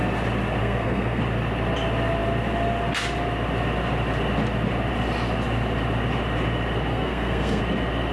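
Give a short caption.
Interior running noise of a JR West 227 series electric train.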